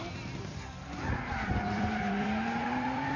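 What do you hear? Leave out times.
Drift cars in a tandem slide: an engine held at high revs, its pitch wandering slowly up and down, over the squeal and hiss of sliding tyres.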